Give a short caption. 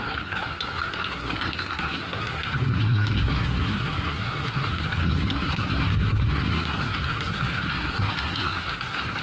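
Steady rain falling, with thunder rumbling several times.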